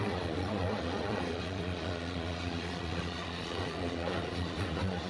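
Heavy diesel machinery running steadily: a Hitachi crawler excavator and a dump truck at work, a deep, constant engine drone with a couple of faint clatters near the end.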